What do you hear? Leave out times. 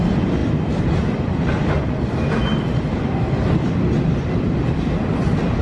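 Quarry train's hopper wagons rolling past in a steady rumble.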